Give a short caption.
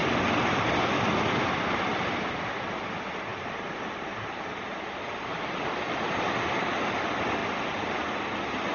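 Ocean surf.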